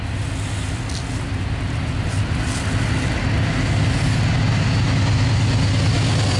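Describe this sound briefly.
A freight train led by a GE Dash 9-40CW diesel locomotive approaching.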